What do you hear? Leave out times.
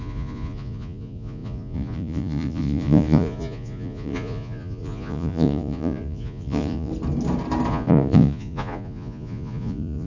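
Kitchen sounds.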